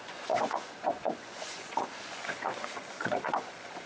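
Irregular short swishes and knocks from fishing off a boat, a couple each second, with one sharper knock near the end: water slapping on the hull and fly line being stripped in by hand.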